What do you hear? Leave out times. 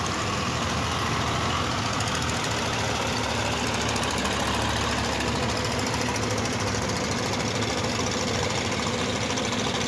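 Diesel engines of sand dump trucks running and idling steadily.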